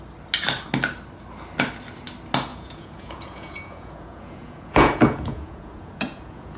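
Sharp clicks and knocks from a gin bottle being handled, stoppered and set down on the table, about seven in all. The loudest knock comes about five seconds in.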